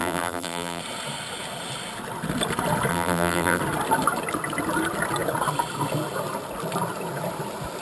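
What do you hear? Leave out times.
Scuba diver breathing through a regulator, heard underwater.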